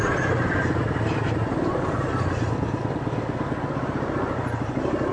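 Small motorcycle engine running steadily at low speed, with an even, low pulsing note.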